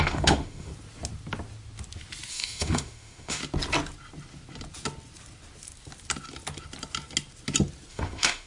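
A rubber-jacketed power cord and a utility knife being handled on a workbench while the cord's outer jacket is cut and stripped: irregular light clicks, knocks and rustling, with a brief scraping hiss about two and a half seconds in.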